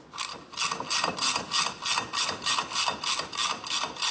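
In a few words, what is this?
ratchet wrench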